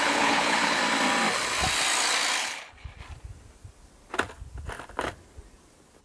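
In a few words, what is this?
power saw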